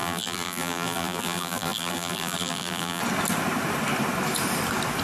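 Fingers mixing rice with mutton gravy on a plate: soft wet squishing with small scattered clicks, over a steady low hum.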